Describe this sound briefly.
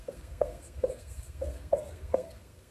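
Marker pen writing on a whiteboard.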